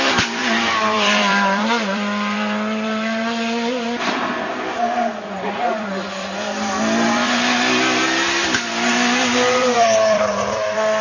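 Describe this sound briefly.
Rally cars passing one after another at full throttle on a tarmac stage: high-revving engines whose pitch drops and climbs again through gear changes as each car brakes into the bend and accelerates away.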